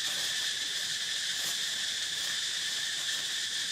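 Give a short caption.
Insects chirring in a steady, high-pitched chorus that never breaks, with a few faint ticks here and there.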